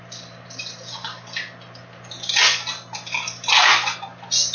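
Foil trading card pack being torn open and the cards slid out: crinkling and tearing of the foil wrapper in short bursts, with two louder rips about two and a half and four seconds in.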